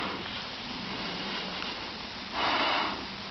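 A person sniffing twice through the nose, two short breaths about three seconds apart.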